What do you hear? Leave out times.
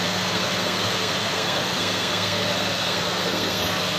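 Tsugami M50SYE-III CNC lathe running: a steady machine hum with a constant low tone under an even hiss.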